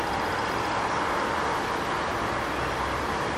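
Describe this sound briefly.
Boeing 737 jet engines on final approach.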